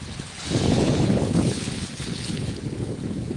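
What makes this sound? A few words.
wind noise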